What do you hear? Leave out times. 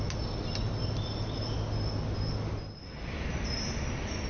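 Forest ambience recording: high, thin, repeated chirping calls over a steady background hiss.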